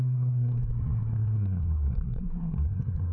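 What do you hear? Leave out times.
Sport bike engine heard from on the bike.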